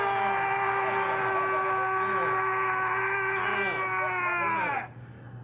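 A man letting out one long, high, held scream at a near-constant pitch, which cuts off suddenly about four and a half seconds in.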